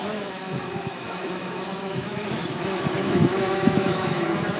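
Small quadcopter drone's propellers buzzing with a steady whine whose pitch wavers as the motors adjust, with a few gusty rumbles of wind on the microphone a little past the middle.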